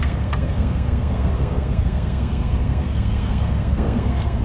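Steady low rumble of background noise, with a few faint clicks near the start and again about four and a half seconds in.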